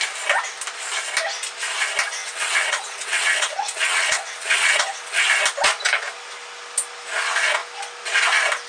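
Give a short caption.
Utility knife blade scoring a thin aluminium sheet along a straight edge: a run of short scraping strokes, some with a brief squeak.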